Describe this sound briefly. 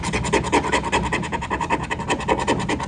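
A plastic scratcher scraping the coating off a paper lottery scratch-off ticket in rapid back-and-forth strokes, clearing the boxes of a play area.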